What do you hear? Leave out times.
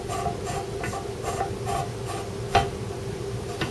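Ball screw turned by hand into a packed ball nut.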